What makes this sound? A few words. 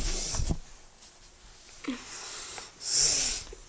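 cat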